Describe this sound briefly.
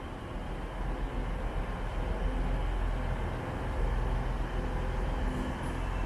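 TransPennine Express Class 185 diesel multiple unit pulling into the platform, its diesel engines running with a steady low rumble that grows louder as the train draws alongside.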